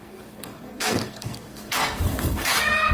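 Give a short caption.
Green-cheeked conure bathing in a shallow plastic tub of water in a stainless steel sink: irregular splashing and wing flutters, with a few sharp knocks against the tub and sink.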